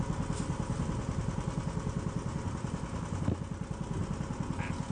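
Small engine of a karakat all-terrain vehicle idling with a fast, even chugging, and a single sharp knock about three and a half seconds in.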